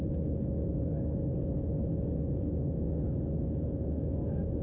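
Cabin noise inside an Airbus A321-211 in flight: its CFM56 jet engines and the rushing airflow make a steady, loud, low drone, with a steady hum held over it.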